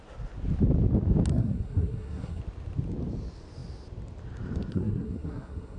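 Wind buffeting the camera's microphone: a low, gusty rumble that swells about half a second in and then rises and falls unevenly.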